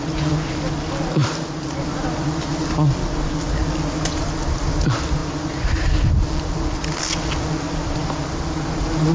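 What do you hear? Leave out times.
A swarm of wild honeybees buzzing around a hive being cut out: a steady low hum, with scattered sharp clicks and knocks.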